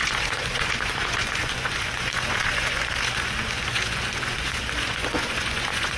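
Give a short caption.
Sliced onions and meat sizzling on hot stones in a cast-iron cauldron: a steady frying hiss dotted with frequent sharp crackles.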